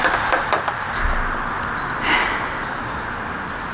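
Outdoor evening ambience: a steady high-pitched insect drone over a low background hiss, with a few sharp clicks in the first second.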